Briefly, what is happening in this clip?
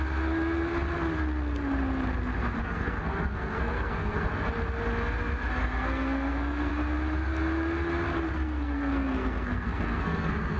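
Legend car's Yamaha motorcycle engine heard on board at race pace.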